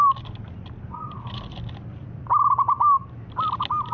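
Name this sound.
zebra dove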